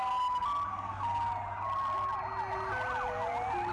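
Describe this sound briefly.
Several police car sirens sounding at once as a convoy of patrol cars passes, loud throughout: slow rising-and-falling wails, fast yelps and a two-note hi-lo pattern overlap.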